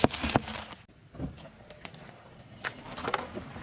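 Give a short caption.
A car tyre rolling slowly over a series of objects and crushing them: cracking, crunching and splintering, with a spray of liquid in the first crush and packets of dry instant ramen noodles crunching under the tread later. The crushes come in several separate clips divided by abrupt cuts.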